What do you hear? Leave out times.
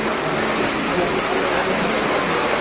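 H0-scale model freight train running on the layout's track, its small electric motors humming steadily and its wheels clicking over the rails, against the steady chatter of an exhibition-hall crowd.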